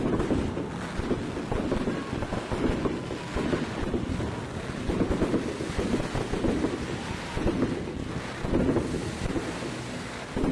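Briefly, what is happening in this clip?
Fireworks display.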